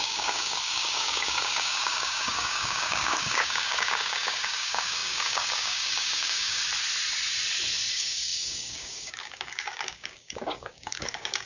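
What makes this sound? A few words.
carbonated drink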